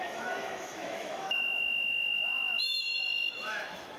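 Gym timer buzzer sounding one steady high tone for about two seconds, with a second higher tone joining just before it cuts off, over the crowd's voices and shouts.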